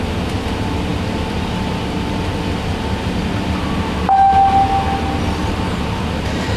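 Steady low cabin noise of an Airbus A380 in its climb after takeoff. About three and a half seconds in, a click and then a steady single tone that lasts about a second and a half.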